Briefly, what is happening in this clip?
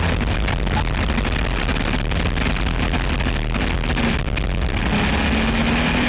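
Motor trike engine running hard at racing speed, heard from an onboard camera, with heavy wind noise rushing over the microphone.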